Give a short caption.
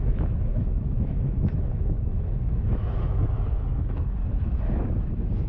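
Wind rushing over a GoPro's microphone while riding a cyclocross bike, a loud steady rumble with many short knocks and rattles scattered through it.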